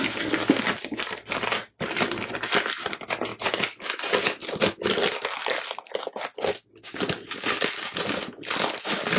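Metallic foil gift-wrapping paper crinkling and tearing as a wrapped present is pulled open by hand, in an irregular, continuous rustle with brief breaks about one and a half and six and a half seconds in.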